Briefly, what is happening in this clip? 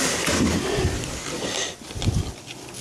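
Cloth helmet bag rustling as it is handled, with scattered light knocks and clicks.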